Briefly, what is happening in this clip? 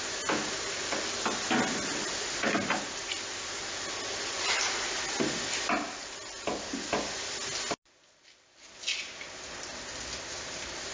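Irregular knocks and clatter, about a dozen, over a steady hiss.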